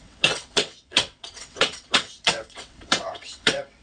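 Clogging shoes' metal taps striking a plywood floor in a steady rhythm, about three sharp taps a second: a right-foot triple step of double steps ending in a rock step.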